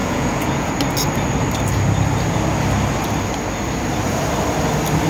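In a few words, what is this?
road traffic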